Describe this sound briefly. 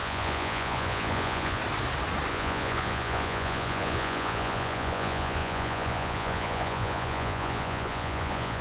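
Stream water rushing steadily, an even, unbroken wash of noise.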